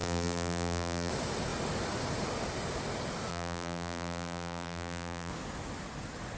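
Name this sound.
ocean waves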